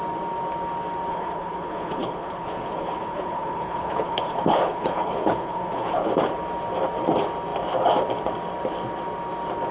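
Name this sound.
deco mesh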